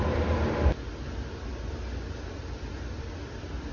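Steady low rumble of a moving vehicle heard from inside the cabin. It drops suddenly to a quieter, even running noise about a second in.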